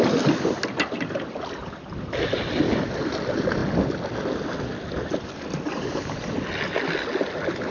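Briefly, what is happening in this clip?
Wind buffeting the microphone over water lapping against a small aluminium boat's hull.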